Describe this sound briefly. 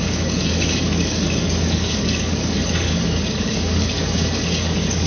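Kitchen tap running steadily into the sink, an even rush of water.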